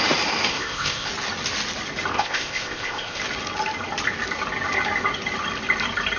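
Bathwater sloshing and the wet squish of thick shampoo lather as hands work it through a boy's hair, with a few louder splashes near the end.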